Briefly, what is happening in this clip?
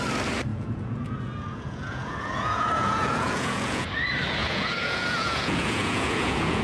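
GCI wooden roller coaster train rushing over its wooden track down a drop, a loud, steady roar, with riders screaming over it.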